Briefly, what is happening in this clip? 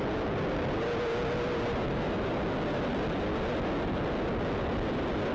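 Dirt bike engine running at speed on a trail, very loud and steady, mixed with a heavy rush of wind over the microphone.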